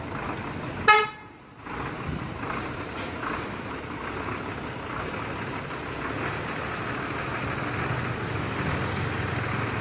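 A vehicle horn gives one short, loud toot about half a second in, over steady engine and road traffic noise that grows slightly stronger toward the end.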